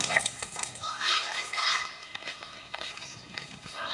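Young people's voices calling out and chattering, with two loud, high-pitched shouts about a second in.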